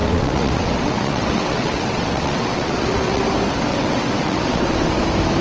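Floodwater pouring over and through a broken earthen bank, a steady rushing of water.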